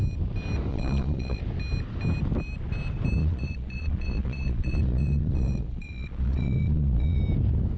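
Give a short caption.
Paragliding variometer beeping in a quick, steady run of short high beeps, signalling that the glider is climbing in lift.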